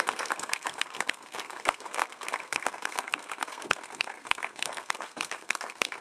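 A group of people applauding, with many separate hand claps.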